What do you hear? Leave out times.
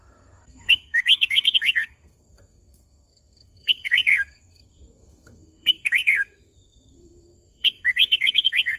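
Red-whiskered bulbul singing.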